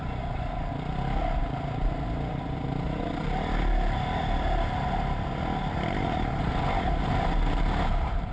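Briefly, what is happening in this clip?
Dirt bike engine running under way, recorded from the rider's helmet.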